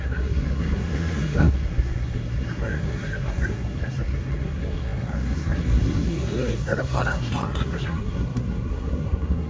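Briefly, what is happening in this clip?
Inside a car driving in city traffic: steady low engine and road rumble fills the cabin.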